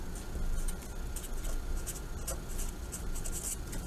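Marker pen writing on paper: an irregular run of short, scratchy strokes as letters are written out.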